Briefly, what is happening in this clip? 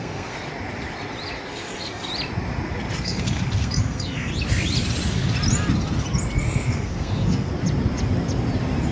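Outdoor roadside ambience.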